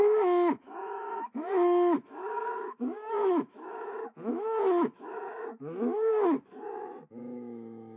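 Angus herd bull bellowing: a long, loud opening bellow, then a rhythmic run of about eight short calls, each rising and falling in pitch, and a lower, drawn-out bellow near the end. These are territorial calls, a herd sire warning off the neighbouring bulls.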